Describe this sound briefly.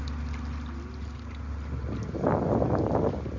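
Low steady drone of a cruise boat's engine heard from on board, with wind on the microphone.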